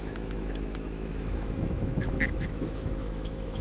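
A small boat engine running steadily, giving an even low hum, with a few light clicks from the hook and line as a small fish is handled.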